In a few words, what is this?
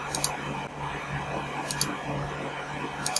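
computer mouse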